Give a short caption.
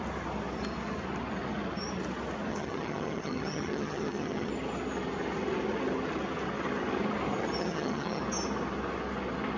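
Distant Merlin helicopter.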